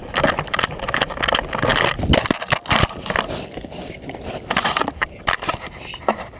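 Handling noise on a vest-mounted GoPro: irregular scrapes, rustles and knocks of gear rubbing and bumping against the camera as the wearer moves.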